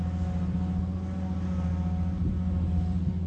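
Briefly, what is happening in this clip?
A vehicle engine running steadily.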